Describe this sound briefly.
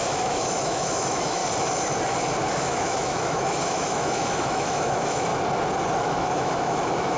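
Cabin noise of an MTR C-Train metro car running through a tunnel: a steady rumble of wheels on rail under a whine that slowly rises in pitch.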